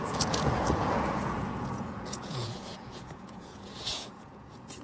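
Small quarter-inch ratchet being worked in short strokes on the crank position sensor's Torx screw. It gives scattered, irregular clicks over rubbing and rustling from the hand working among the pipes, with the rubbing loudest in the first couple of seconds.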